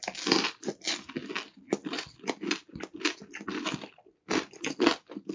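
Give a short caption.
Close-miked crunching and chewing of pickled yellow radish (danmuji), with many quick crisp crunches in a row.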